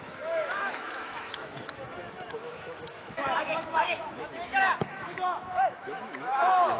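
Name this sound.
shouting voices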